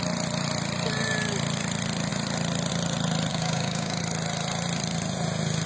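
Small gas engine of a go-kart running at a steady pace as the kart drives.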